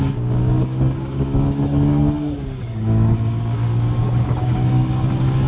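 Bajaj Pulsar 150's single-cylinder engine running hard at top speed, about 110 km/h, with wind rushing past. The engine note dips and falls briefly about two and a half seconds in, then steadies again.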